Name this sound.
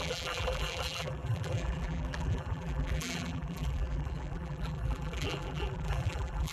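hacksaw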